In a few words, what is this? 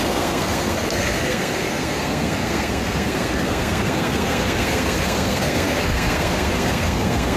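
ocean waves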